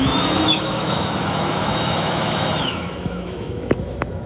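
Vacuum flush of an M7 commuter railcar's toilet: a loud rushing hiss with a high whine that rises in at the start, holds steady, then drops away as the flush cuts off after about three seconds. A couple of faint clicks follow.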